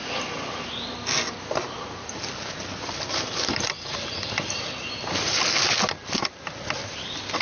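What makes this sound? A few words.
woodland ambience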